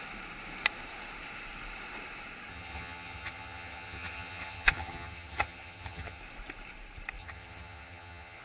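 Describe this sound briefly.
Rushing whitewater around a plastic sit-on-top kayak running a river rapid.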